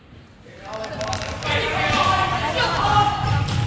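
Players and coaches shouting in a sports hall during a floorball game, starting about a second in, with knocks of sticks, plastic ball and footsteps on the court under the voices and the hall echoing.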